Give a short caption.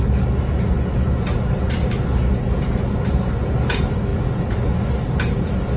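Scattered light metal clinks and ticks of brake parts and hardware being handled and fitted at the axle hub.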